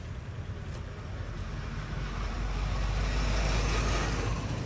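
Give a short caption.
Street traffic at close range: scooter and motorcycle engines idling and pulling away.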